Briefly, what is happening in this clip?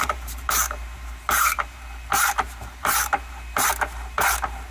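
Ratchet wrench with a T30 Torx bit loosening a bolt.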